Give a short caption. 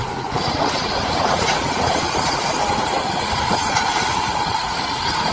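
Kubota farm tractor's diesel engine running steadily under load as it pushes and ploughs dry soil.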